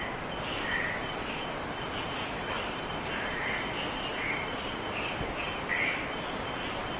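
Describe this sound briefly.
Chorus of insects.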